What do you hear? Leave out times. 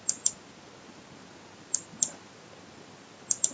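Computer mouse clicking.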